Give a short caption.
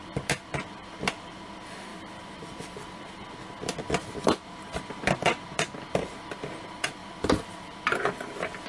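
Hard plastic model-kit parts and small tools being handled and fitted together.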